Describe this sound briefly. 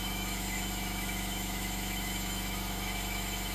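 Steady machine hum with several held tones, unchanging, and no handling or tool noises over it.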